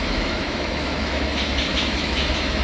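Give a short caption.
Diesel engines of Kobelco hydraulic excavators and waiting dump trucks working at a distance: a steady low rumble.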